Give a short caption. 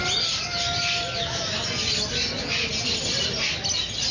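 Many small caged birds chirping and twittering at once in a dense, continuous chatter, with short whistled calls sliding up or down now and then.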